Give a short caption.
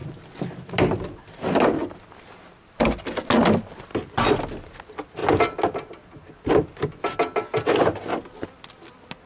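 Irregular metal knocks and clunks from a Norwood portable band sawmill's blade housing as its wheel cover is opened and the machine is handled with a hand tool.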